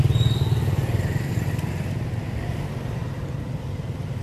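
Small motorcycle engine running steadily, a little louder in the first second and then slowly fading.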